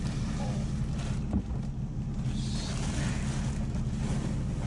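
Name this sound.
plastic bag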